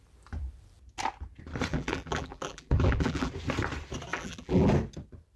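Hands handling the parts of a disassembled electric drill on a worktable: the plastic housing halves, the stator and its wiring. Faint rustling and small clicks, with a louder knock about five seconds in.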